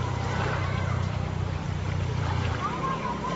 Small fishing port, Birds singing, Sound wave
Zoom H2n MS+XY